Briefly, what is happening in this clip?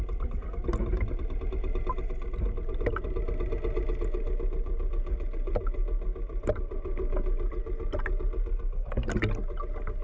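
A fishing boat's engine running continuously.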